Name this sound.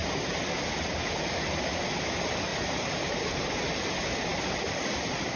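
stream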